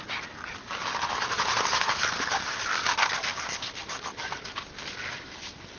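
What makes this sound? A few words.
footsteps in snow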